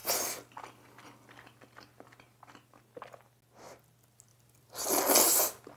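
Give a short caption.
Close-miked eating of black-bean instant noodles.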